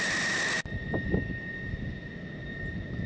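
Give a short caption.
F-16 fighter jet engines whining on the ground, heard in several short clips cut one after another.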